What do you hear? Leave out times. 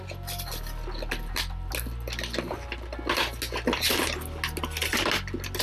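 Cardboard and plastic packaging of a boxed action figure being worked open by hand: scattered crinkles and sharp clicks.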